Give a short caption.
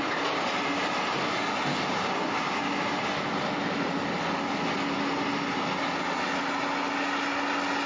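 Heavy hydraulic scrap-handling machinery running steadily: a constant droning hum under a wash of mechanical noise, with no break or change.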